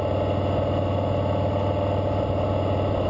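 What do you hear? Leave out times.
Harley-Davidson Fat Boy Lo's V-twin engine running steadily at a slow parade cruise, heard from the rider's seat.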